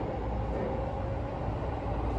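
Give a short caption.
Keikyu 1000 series train running, heard inside the car.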